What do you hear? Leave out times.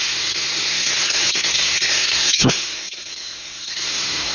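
Loud steady hiss of compressed air from the air-powered jack system of a car frame-straightening bench.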